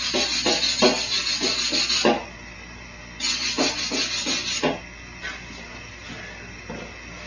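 Stick-welding arc from a homemade alternator-based DC arc welder crackling and hissing in two runs, about two and a half seconds and then about a second and a half, with a short break between. It is the first bead on a cracked bench vise, laid on DC negative polarity, which gives less penetration than the welder wants.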